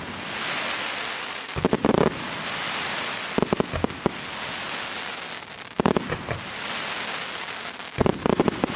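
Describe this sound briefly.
Fireworks display.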